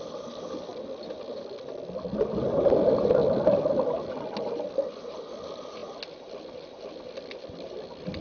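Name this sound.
scuba regulator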